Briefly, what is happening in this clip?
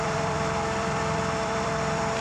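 Carlton SP6016TRX stump grinder running steadily, its engine holding one even pitch while the cutter wheel grinds a stump.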